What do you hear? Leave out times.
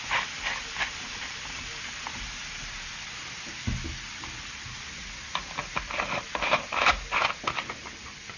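Carbonated soda fizzing: a steady crackling hiss of bursting bubbles, dotted with small clicks.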